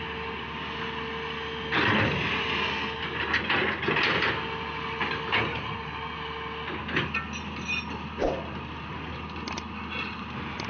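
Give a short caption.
Komatsu PC200 excavator's diesel engine running steadily under hydraulic load, with a faint steady whine, while the bucket scrapes and crunches through crushed stone in about eight short, sharp clattering bursts.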